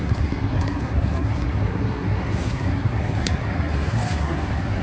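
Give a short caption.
Steady low outdoor rumble, with faint scattered clicks from a cat eating out of a clear plastic tray.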